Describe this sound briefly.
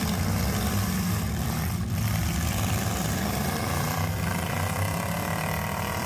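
Several full-size pickup trucks' engines revving hard and rising and falling in pitch as they drive around a demolition derby.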